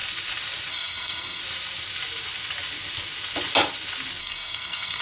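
Chopped onions sizzling steadily as they sauté in oil in a metal kadai. A sharp metallic clink of the metal spoon against the pan stands out just under four seconds in, with a fainter click at about one second.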